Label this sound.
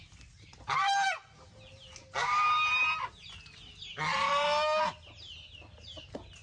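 goose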